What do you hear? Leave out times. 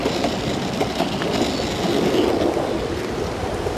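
Longboard wheels rolling over asphalt: a steady low rumble with a few sharp clicks.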